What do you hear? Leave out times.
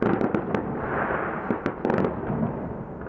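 Fireworks display.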